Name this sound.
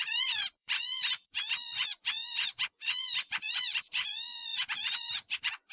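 pied triller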